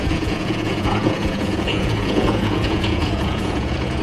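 Electric ice shaving machine running steadily, its motor turning and shaving ice into a bowl held under the chute.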